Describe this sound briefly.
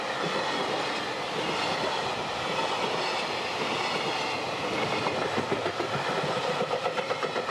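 Container freight train of flatcars behind an EF66 electric locomotive passing close by at speed: a steady loud rumble of wheels with rapid clickety-clack over the rail joints.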